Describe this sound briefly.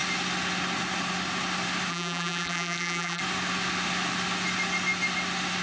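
Heavy road-construction machine's diesel engine running steadily, a constant low drone with no revving.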